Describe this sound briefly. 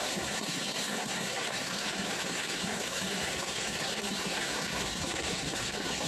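Water from a stone fountain's spout splashing steadily into its basin.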